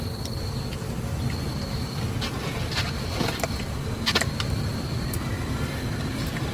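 An insect's steady high-pitched buzz that breaks off and resumes several times, over a low background rumble, with a few sharp clicks about two and a half to four and a half seconds in.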